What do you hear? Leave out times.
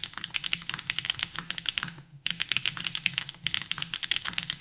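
Fast, continuous typing on a Singa Jaguar V2 mechanical keyboard (top-mounted aluminium plate with flex cuts, lubed and filmed SP-Star Meteor V3 switches, GMK keycaps): a dense stream of crisp key clacks.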